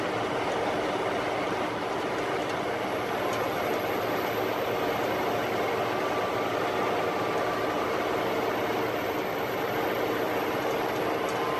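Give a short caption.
M35A2 two-and-a-half-ton army truck driving at a steady speed, heard from inside the cab: its LDT-465 multifuel turbo-diesel engine and drivetrain make a loud, steady running noise with several whining tones over it.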